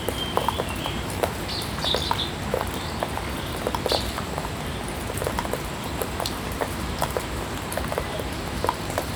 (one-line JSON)
{"title": "埔里鎮桃米里水上巷3-3, Taiwan - raindrop", "date": "2016-04-27 06:38:00", "description": "raindrop, Bird sounds, Traffic Sound\nZoom H2n MS+ XY", "latitude": "23.94", "longitude": "120.92", "altitude": "480", "timezone": "Asia/Taipei"}